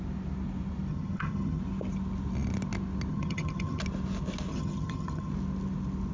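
A glass cup of frothy yeast mixture being handled and poured into a plastic bowl: one sharp knock about one and a half seconds in, then a scatter of small clicks and wet taps as the foamy liquid pours out, over a steady hum.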